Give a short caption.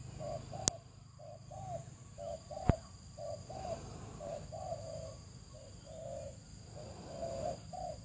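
Doves cooing.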